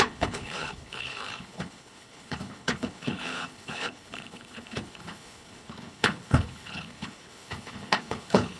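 Cordless drill driving screws to mount a shore power inlet on a van's side panel: several short runs of motor whine, with clicks and knocks between them.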